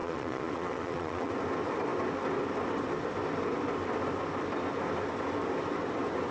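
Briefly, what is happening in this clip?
Supermax G-2238 engine lathe running, a steady mechanical whir from its drive and gearing, with a few sharp clicks scattered through it.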